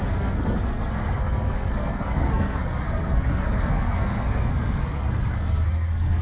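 Low, steady rumble of vehicle engines running, with a deeper engine hum swelling about five seconds in.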